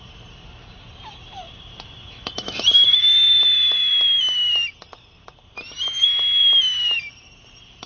United States Minor Outlying Islands - Laysan albatross dancing ...
Sand Island ... Midway Atoll ... laysan albatross dancing ... calls from white terns ...Sony ECM 959 one point stereo mic to Sony Minidisk ... warm sunny breezy morning ... background noise ...